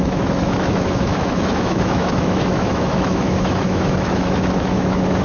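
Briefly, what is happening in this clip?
Boat motor running steadily as the boat cruises across the lake.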